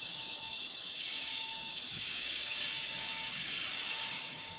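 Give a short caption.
A robot-held fiber laser welding head welds a metal joint with a loud, steady, high-pitched hiss.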